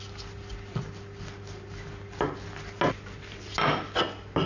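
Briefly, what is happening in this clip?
Kitchen work: irregular light knocks and clinks of utensils or dishes on a work surface, about fifteen spread unevenly through the span, over a faint steady hum.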